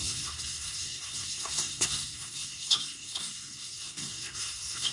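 Wire whisk stirring thin béchamel sauce in a stainless steel pot, scraping and ticking quickly against the metal, with a couple of sharper clicks about one and a half and two and a half seconds in.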